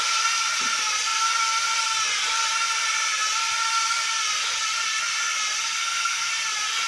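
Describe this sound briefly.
Homemade robot vacuum running, its small vacuum motor and drive motors giving a steady whine whose pitch wavers slightly.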